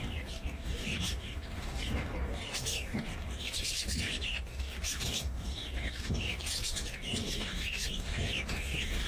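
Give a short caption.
A flock of budgerigars chirping and chattering, with a steady stream of short, high, overlapping calls.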